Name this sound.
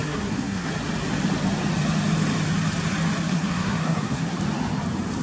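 background noise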